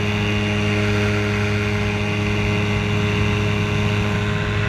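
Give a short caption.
Engine and propeller of an ultralight float trike (motorized hang glider) running steadily in cruising flight, an even drone with a constant rush of air.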